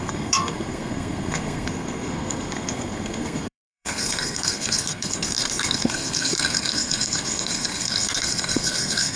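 Metal spoon stirring a milky liquid in a small plastic bowl, scraping and ticking against the bowl's sides and bottom in a continuous run for the second half. Before it, near silence with a single faint click.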